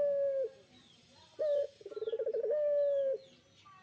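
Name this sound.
dove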